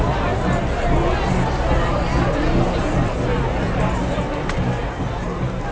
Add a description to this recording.
Beach bar, summer, early evening, Brighton.